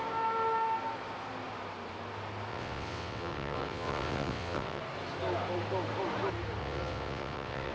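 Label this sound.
horn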